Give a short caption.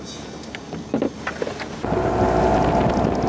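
Mercury 200 outboard motor on a bass boat running at high speed, a steady engine whine over wind and rushing water.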